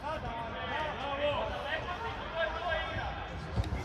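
High-pitched voices calling and shouting over one another across a youth football pitch during play, with one sharp thud near the end.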